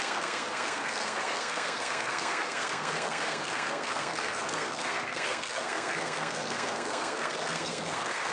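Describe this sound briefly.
Audience applauding.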